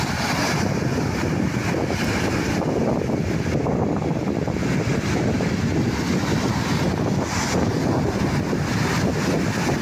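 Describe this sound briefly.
Sea surf breaking and washing up onto a sandy beach, a steady rush of water with wind buffeting the microphone.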